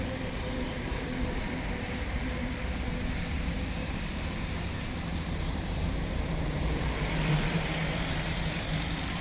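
Road traffic heard on the move along a city road: a steady rumble of vehicles and road noise. A low engine hum swells about three-quarters of the way through as a truck comes close.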